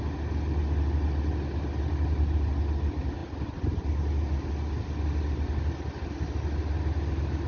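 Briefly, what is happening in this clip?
Stationary diesel passenger train idling at the platform: a steady low engine hum that rises and falls slightly in loudness.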